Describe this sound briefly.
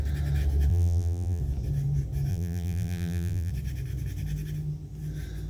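Alcohol-dampened microfiber cloth rubbing back and forth on the plastic chest of an action figure to scrub off painted-on smudging. The rubbing is a soft scrubbing that comes and goes over a low steady hum.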